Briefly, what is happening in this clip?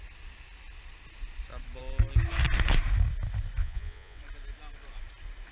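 Shallow river water sloshing and flowing around an action camera held low at the water, with wind rumble, handling knocks and a few faint voices.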